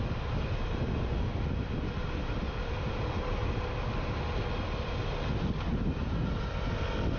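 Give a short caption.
Suzuki V-Strom 650 XT's 645 cc V-twin engine running at a steady road speed under loud wind rush on the on-board microphone, its pitch shifting only a little.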